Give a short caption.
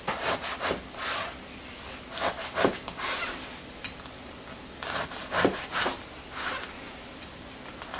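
A kitchen knife sawing through a crusty baguette on a plastic cutting board: repeated short strokes of the blade through the crust, with sharp knocks as the blade meets the board.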